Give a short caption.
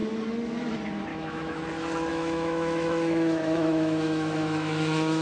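IndyCar race cars' twin-turbo V6 engines running at speed as cars pass one after another, their pitch rising and falling with throttle and gear changes.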